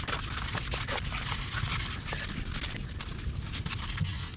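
Irregular soft knocks, pats and scrapes of hydraulic cement being pressed and packed into a crack in a pool wall by hand, with one sharper knock near the end, over a steady low rumble.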